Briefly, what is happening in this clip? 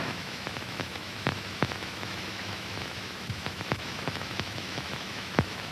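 Steady hiss with scattered irregular clicks and crackles: the surface noise of an early sound film's soundtrack, with no dialogue or effects.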